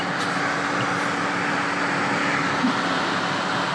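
Steady background room noise: an even hiss with a faint hum, and one small brief knock about three quarters of the way through.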